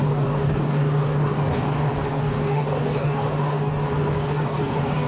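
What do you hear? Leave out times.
Electric train heard from the driver's cab, running steadily along the track: a constant electrical hum over the even rumble of wheels on rails.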